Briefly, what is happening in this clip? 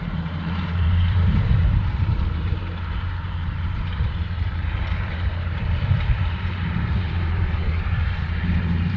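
Challenger MT635B tractor's Sisu 7.4-litre six-cylinder diesel running steadily under load while pulling a side-dress nitrogen applicator: an even low hum with fainter higher tones above it.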